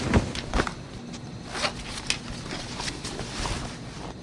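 Clothing rustling, with a few soft knocks and footfalls, as a person gets up and reaches into his clothes.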